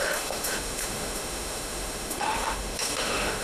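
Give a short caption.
Pakoras sizzling in hot oil in an iron kadai while a metal ladle scoops them out, clinking and scraping against the pan at irregular intervals.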